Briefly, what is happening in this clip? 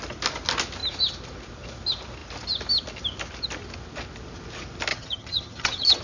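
Baby chicks peeping: many short, high chirps, often in quick runs.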